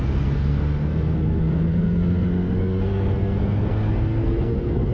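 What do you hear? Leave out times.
Kawasaki Ninja ZX-10R inline-four, fitted with a full-system exhaust with the catalytic converter removed, heard while riding.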